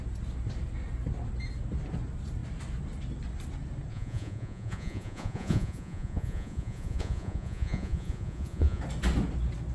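Muffled footsteps going down carpeted wooden stairs over a steady low rumble, with a few soft knocks in the second half.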